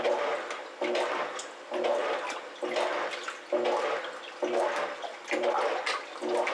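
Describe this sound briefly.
Top-loading washing machine in its wash cycle: the motor drives the pulsator back and forth in a steady rhythm with water sloshing in the tub.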